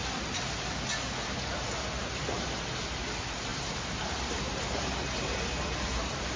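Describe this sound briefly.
Steady noise of a busy gym during kipping pull-ups on a steel rig.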